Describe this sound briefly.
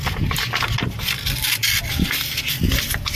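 Scattered light clicks and taps of metal parts and sandpaper being handled at a truck's bare front wheel spindle, over a steady low rumble.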